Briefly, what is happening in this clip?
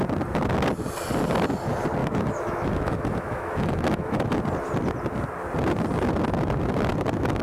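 Strong wind buffeting the microphone: a loud, continuous rumble with brief dips in level now and then.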